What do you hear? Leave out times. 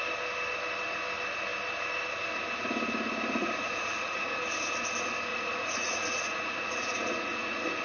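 Sumore 7x12 mini metal lathe running.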